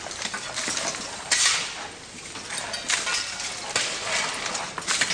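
Rubble and broken debris clinking and scraping as it is shifted and cleared, in irregular short bursts with scattered clicks.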